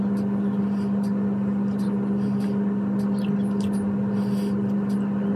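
A steady low hum that does not change, with faint soft clicks of eating and finger-licking over it.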